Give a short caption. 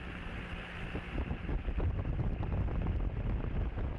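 Wind buffeting a microphone held out of the window of a moving Land Rover Defender, over the running noise of the vehicle driving across desert sand and gravel.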